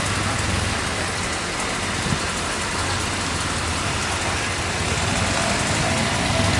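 Steady street background of traffic noise with a low engine hum, growing louder near the end; a single light knock a little over one and a half seconds in.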